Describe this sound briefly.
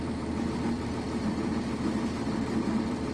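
Cummins ISC straight-six diesel engine of a 1999 NovaBus RTS transit bus running at a steady, unchanging pitch, heard from on board the bus.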